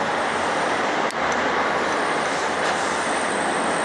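Steady road-traffic noise from a city street intersection, with one sharp click about a second in.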